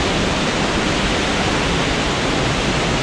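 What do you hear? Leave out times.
Waterfall: a steady, dense rush of heavily falling water.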